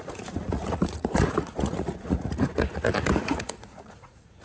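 Irregular knocks and taps of boxes and packaging being handled, with two louder knocks about one and a half seconds in and just over three seconds in.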